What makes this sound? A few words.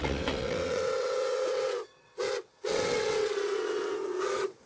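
steam locomotive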